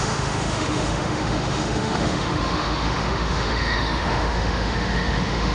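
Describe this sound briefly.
Wind buffeting the microphone outdoors: a steady low rumble.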